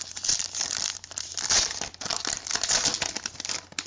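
Foil trading-card pack being torn open and its wrapper crumpled by hand: a dense, crackling crinkle with many sharp snaps, stopping about four seconds in.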